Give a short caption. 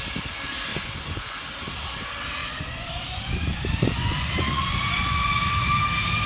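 Boeing 737 MAX 8's CFM LEAP-1B turbofans spooling up to takeoff thrust.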